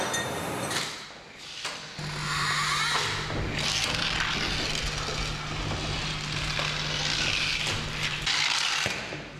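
Mechanisms of a Rube Goldberg kinetic sculpture running. A steady low hum starts about one and a half seconds in and stops about eight and a half seconds in, under continuous mechanical clattering and rattling. A couple of sharp clacks come near the end.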